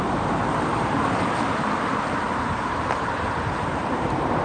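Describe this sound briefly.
A car driving past on a narrow road.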